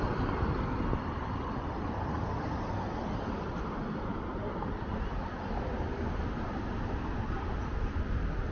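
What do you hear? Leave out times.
Street traffic on a city avenue: cars passing in a steady wash of road noise.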